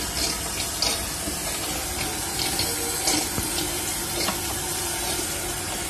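Steady running and trickling water from the marine aquarium's circulation, with a few faint short ticks through it.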